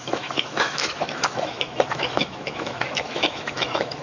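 Close-miked mouth sounds of chewing food: a dense run of short wet clicks and smacks, several a second.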